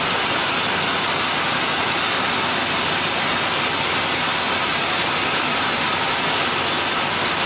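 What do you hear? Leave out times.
A railway passenger coach rolling slowly past with a low rumble and a few clicks of its wheels over the rail joints.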